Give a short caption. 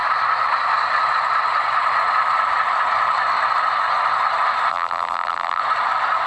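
HO-scale model train rolling along the track: a steady rolling hiss with a light rattle of the cars' wheels on the rails.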